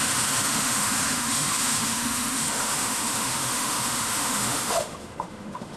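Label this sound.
water tap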